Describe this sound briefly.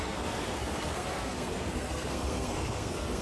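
Fast river water rushing over rocks as white water, a steady noise, with wind buffeting the microphone.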